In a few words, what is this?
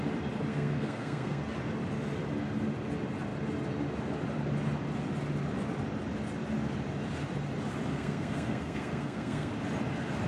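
freight train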